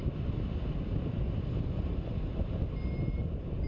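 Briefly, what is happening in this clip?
Wind rushing over the camera microphone in paraglider flight, a steady low rumble.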